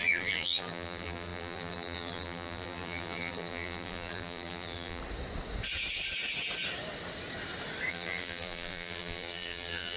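Hillside forest ambience: insects keep up a steady, high, pulsing trill, with a short bird chirp at the start. About six seconds in, a louder rapid pulsing insect buzz sounds for about a second.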